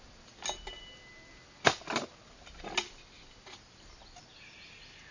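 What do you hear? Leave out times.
Steel blades of a post-hole digger jabbed repeatedly into a post hole, striking solid rock with about seven sharp clanks, some ringing briefly. The hole has bottomed out on solid rock.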